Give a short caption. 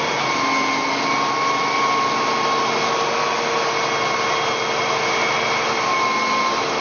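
Combined ladder platform fire truck running its engine at steady raised revs to power the aerial boom, a constant mechanical drone with a high whine that wavers slightly now and then.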